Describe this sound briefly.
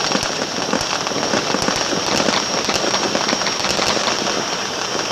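Distant fireworks popping and crackling in an irregular stream of sharp pops, over a steady high-pitched drone.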